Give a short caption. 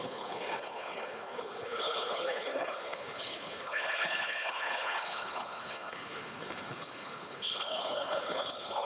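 Live basketball play in a large gym hall: the ball bouncing on the court, sneakers squeaking, and players calling out, all echoing in the hall.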